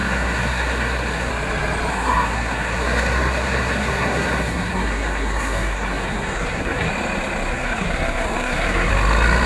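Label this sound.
heavy machinery engine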